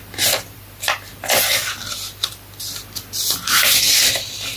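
A sheet of paper being folded diagonally by hand and its crease pressed flat: faint, scattered rustles and crinkles, with the longest and loudest stretch near the end as the fold is smoothed down.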